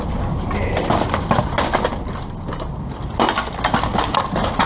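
Steel weapons striking plate armour and armour clanking as two armoured fighters trade blows and grapple: two flurries of sharp metallic hits, the first about a second in, the second about three and a half seconds in.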